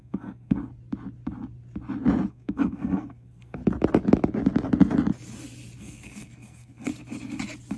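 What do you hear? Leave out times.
Packaging being opened and handled by hand.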